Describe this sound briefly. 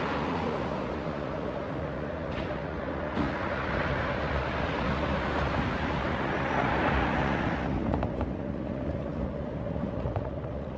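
City street noise heard from a moving bicycle: a steady rumble of tyres and wind.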